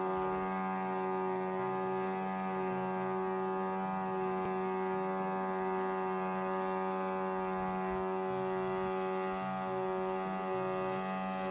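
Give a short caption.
Y25 hybrid crop-spraying drone in flight: a steady, even-pitched drone from its engine-generator and rotors, the pitch wavering slightly now and then.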